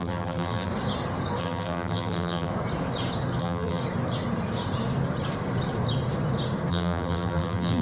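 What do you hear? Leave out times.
Many small birds chirping and twittering without a break, a dense chatter of short high calls, over a steady low background noise.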